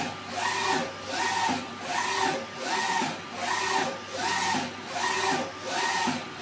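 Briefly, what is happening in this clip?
Flatbed UV printer's print-head carriage shuttling back and forth across the gantry as it prints. Its motor-and-carriage sound swells and fades in an even rhythm with each pass, over a steady low hum.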